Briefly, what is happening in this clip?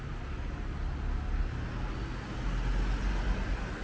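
Road traffic.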